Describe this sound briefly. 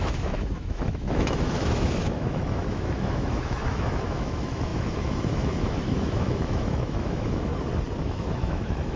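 Go-kart engine running at speed.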